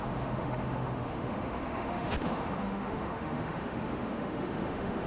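Steady outdoor background noise of a car lot beside a street, with distant traffic. There is one sharp click about two seconds in.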